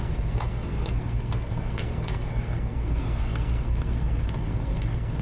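Baseball trading cards being flipped through by hand, with a few light clicks as cards are slid across the stack, over a low steady hum.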